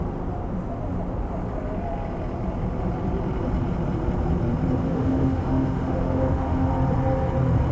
Soundscapes > Urban
City Traffic
Recorded in Grand Junction, CO on North Avenue. TASCAM DR-05X.
Cars, Motorcycle, Streets